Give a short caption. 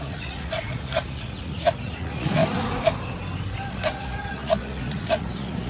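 Kitchen knife chopping green onions on a thick wooden chopping board.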